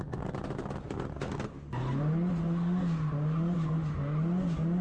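Drift car's engine at high revs, its pitch swinging up and down about every half second as the throttle is worked through a slide, with tyre squeal, heard from inside the cabin. Before that, a rougher, rattly engine-and-road noise that cuts off about two seconds in.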